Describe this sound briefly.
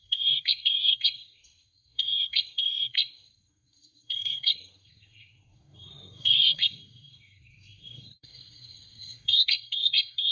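Caged prenjak songbird calling.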